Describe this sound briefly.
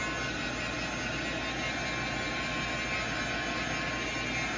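Hand-held heat gun running steadily, blowing hot air to dry a wiped chalkboard.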